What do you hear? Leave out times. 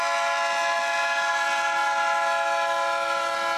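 Freight train with eight diesel locomotives approaching, its rumble slowly building.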